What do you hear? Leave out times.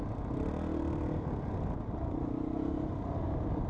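Yamaha TT-R230 dirt bike's air-cooled single-cylinder four-stroke engine running under way on a sandy trail, its note rising and dropping repeatedly with the throttle and gear changes, over constant wind rumble.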